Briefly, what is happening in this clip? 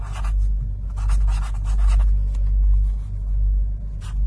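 A pen scratching across paper close to the microphone, writing in quick runs of strokes with short pauses between them, over a steady low hum.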